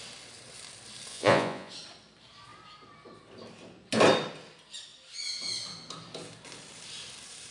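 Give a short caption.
Metalwork sounds during arc welding on a steel frame: a few sharp knocks.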